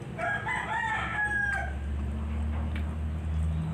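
A rooster crowing once, a single call about one and a half seconds long.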